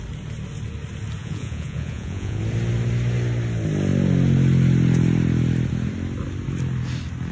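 A motor vehicle engine nearby, its pitch sliding up and down as it grows louder toward the middle and then eases off.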